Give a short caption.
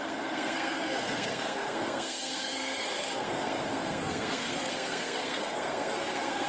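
Forestry harvester working: a steady engine and hydraulic whine, broken several times by short loud rasps as the harvester head's chain saw cuts through the logs.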